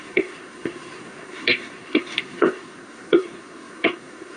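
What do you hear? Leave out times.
Spatula scraping thick beer-bread batter out of a mixing bowl into a loaf pan: irregular short scrapes and taps against the bowl.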